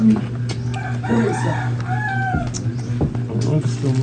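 A rooster crowing once, a drawn-out crow of several rising and falling parts from about a second in to nearly three seconds, over a steady low hum and a few light clicks.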